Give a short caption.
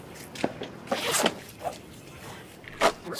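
Fabric bag being handled and zipped: a run of short rustles and scrapes.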